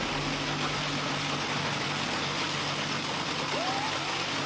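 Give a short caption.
Electric vertical fodder shredder running with beets in its drum, the cutting disc chopping them: a steady, loud whirring and grinding noise with a low motor hum underneath.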